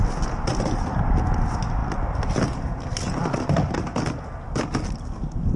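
Irregular knocks and clicks of fishing gear and the landing net being handled against a plastic kayak hull, over a steady low rumble.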